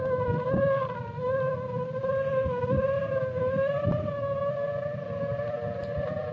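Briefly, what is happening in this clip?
Taut kite line singing in the wind: a steady humming tone with overtones that wavers slowly in pitch, over gusty wind rumble on the microphone.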